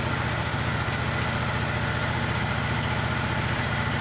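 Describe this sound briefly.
Linn Lumber Model 190-A gas-engine bandsaw mill running steadily as its blade saws through a log.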